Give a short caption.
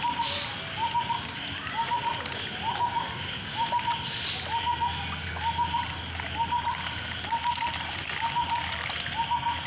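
A bird calling.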